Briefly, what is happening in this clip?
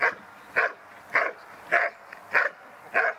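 Belgian Malinois barking steadily at a helper in a blind: the hold-and-bark of IPO protection work, where the dog keeps the cornered helper in place by barking.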